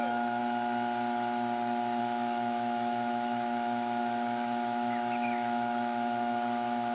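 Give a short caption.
Tea harvester's small engine running at high, steady speed.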